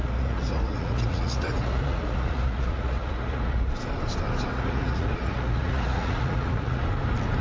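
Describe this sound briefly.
Car driving along a street, heard from inside.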